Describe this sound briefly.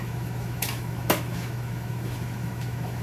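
A steady low kitchen hum, with a few scattered clinks and knocks of pots and dishes.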